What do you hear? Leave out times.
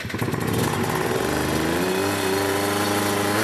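Tuned two-stroke scooter engine, fitted with a hand-built expansion-chamber exhaust, running on a roller dynamometer.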